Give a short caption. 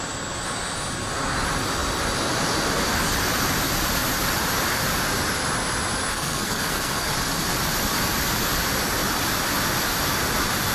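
Wind rushing over the onboard camera's microphone of a HobbyKing Skyfun flying-wing model plane in flight, with the thin steady whine of its electric motor underneath.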